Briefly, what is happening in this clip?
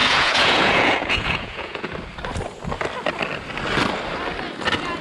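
Skis scraping over packed snow on a downhill run, with wind buffeting an action camera's microphone.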